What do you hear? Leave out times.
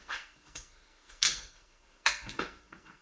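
Irregular clicks, taps and rattles of hands working at a ceiling electrical box, handling the wires, wire nuts and the metal light-fixture pan.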